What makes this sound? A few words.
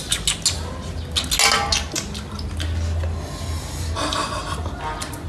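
spoon and bowl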